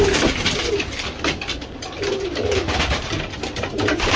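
Racing pigeons cooing in a small wooden loft: repeated low, wavering coos from several birds.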